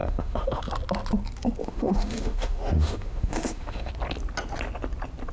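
Close-up wet chewing of a mouthful of soy-sauce-marinated salmon on Japanese rice, with many small lip-smacks and mouth clicks.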